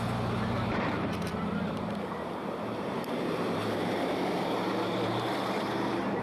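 A motor vehicle's engine running, a steady low hum under a rushing noise.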